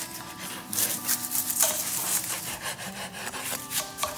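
Kitchen knives chopping scallions and mint leaves on cutting boards: a quick, uneven run of blade taps and scrapes against the boards.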